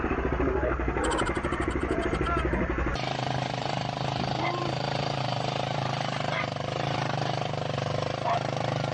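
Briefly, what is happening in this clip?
Motorcycle engine of a sidecar tricycle running steadily under way, heard from inside the sidecar.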